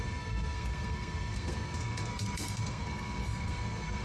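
A short run of keystrokes on a laptop keyboard, clustered about two to three seconds in, over a faint steady whine.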